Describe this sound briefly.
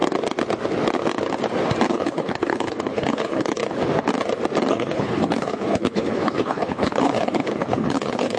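Aerial firework shells bursting in a dense, continuous barrage of rapid, overlapping bangs.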